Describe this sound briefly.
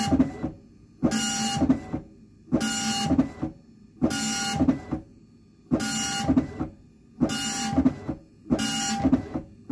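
Apple ImageWriter II dot-matrix printer printing graphics.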